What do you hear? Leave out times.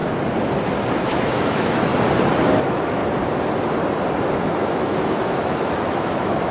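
Waterfall's steady rushing of falling water.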